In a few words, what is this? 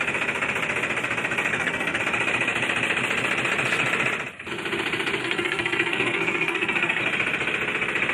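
bird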